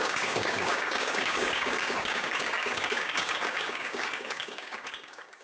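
Audience applauding, a dense patter of many hands clapping that fades out and cuts off near the end.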